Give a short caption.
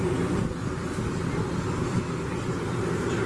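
Steady low mechanical rumble, unchanging throughout.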